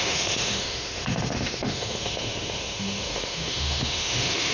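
Raw shrimp sizzling and hissing in hot oil in a wok, just after going in. The sizzle eases a little after the first second, with a few light clicks, then swells again near the end.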